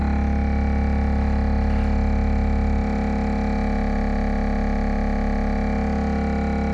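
Subwoofers driven by a Worldtech WT-4099.4 Class D amplifier, playing a steady, deep bass tone. The bass note shifts about two and a half seconds in.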